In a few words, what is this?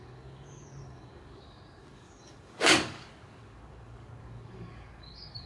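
golf club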